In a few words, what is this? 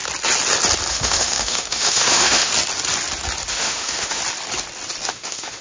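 plastic bag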